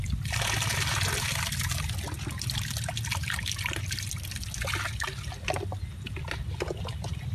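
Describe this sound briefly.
Water trickling and sloshing as plastic-bottle fish traps are handled and emptied of water and fish into a wire-mesh basket, with light splashing and scattered small clicks and knocks.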